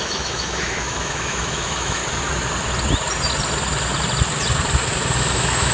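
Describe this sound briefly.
Class 20 English Electric diesel locomotives approaching, their engine rumble growing steadily louder.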